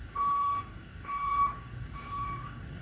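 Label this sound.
reversing beeper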